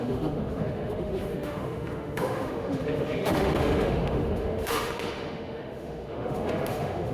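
Badminton doubles rally: sharp racket strikes on the shuttlecock and thuds of players' shoes on the court floor, the loudest a quick pair about three and a half seconds in and another about a second and a half later, over a murmur of voices in the hall.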